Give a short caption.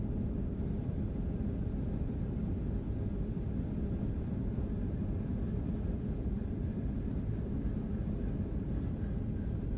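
Steady engine noise and low rumble heard inside the cabin of a Boeing 737-800 with CFM56-7B engines, the airliner rolling on the ground just after landing.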